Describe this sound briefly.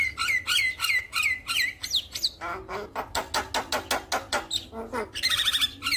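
Male Javan myna singing: a rapid, varied run of clicks, harsh squawks and whistled notes. It opens with a falling whistle.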